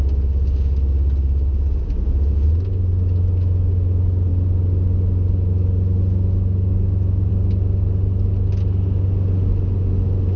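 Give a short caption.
Subaru WRX STI's turbocharged 2.5-litre flat-four through a stage 3 turbo-back exhaust, heard from inside the cabin while driving: a loud, low, steady exhaust rumble.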